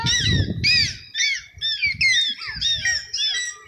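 Bottlenose dolphins calling in air with their heads out of the water: a rapid run of short, high squawking whistles, about three a second, each rising and falling in pitch. It is a vocal behaviour given on a trainer's hand signal.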